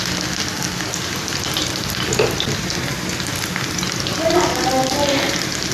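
Egg-battered bread slices frying in hot oil in a pan: a steady sizzle dotted with many small crackles.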